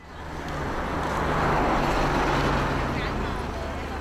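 A road vehicle passing by, swelling to its loudest about two seconds in and then fading away, with faint voices behind it.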